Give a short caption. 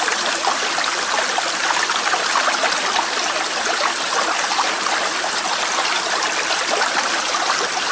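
Water flowing and trickling in a shallow channel.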